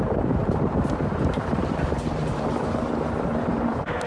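Wind buffeting the phone's microphone, a steady low rumbling rush, with a faint steady hum entering in the second half.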